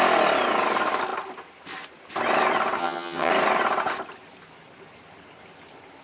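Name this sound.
paint sprayer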